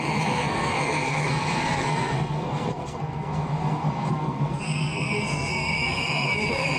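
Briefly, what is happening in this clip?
Passenger train running at speed, heard from inside the carriage: a steady rolling rumble.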